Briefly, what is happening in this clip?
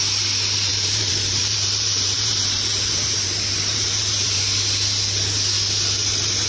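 Compressed-air gravity-feed spray gun spraying 2K paint onto car panels: a loud, steady hiss of air atomising the paint in two long passes.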